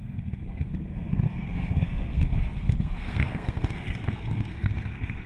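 Curtiss-Wright P-40 Kittyhawk's V-12 piston engine running at low power with an uneven, crackling burble as the fighter rolls out on landing. It grows louder about a second in as the plane passes, then eases slightly near the end.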